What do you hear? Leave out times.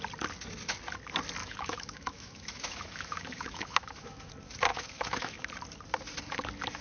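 Lumps of wet white sand-cement crumbled by hand into a tub of water: sand and broken pieces patter and splash into the water in irregular crackly bursts.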